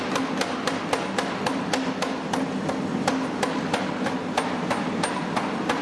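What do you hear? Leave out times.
Hammer forging steel for carving tools.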